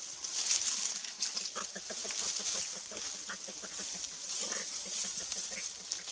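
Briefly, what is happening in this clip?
Macaques giving a run of short, low calls over a steady high hiss of forest background.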